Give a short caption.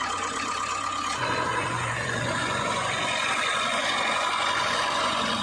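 JCB 3DX backhoe loader's diesel engine running steadily.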